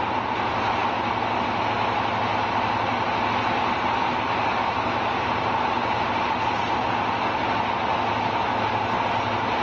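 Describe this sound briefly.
Heritage diesel train engines running steadily, holding an even pitch and level throughout.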